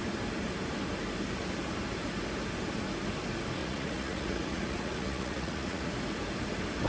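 Steady hum of a stationary car's idling engine and air conditioning heard inside the cabin, with a faint knock near the end.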